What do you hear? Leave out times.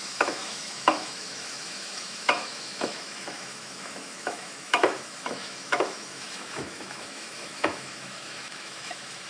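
Tomato pieces sizzling in olive oil in a frying pan, a steady hiss.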